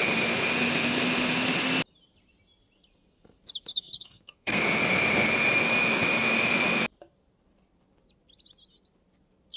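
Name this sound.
food chopper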